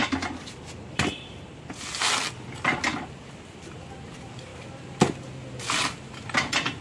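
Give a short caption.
Dry coconut husk being levered and torn off on a metal husking spike.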